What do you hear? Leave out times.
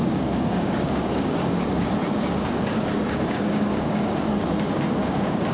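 Tractor-driven mobile rice mill running steadily: a loud, continuous machine noise with a steady hum and a fast rattling from the milling machinery.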